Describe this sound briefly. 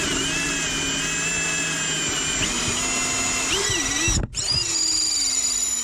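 Cordless drill driving a long pilot bit up through the floor from below.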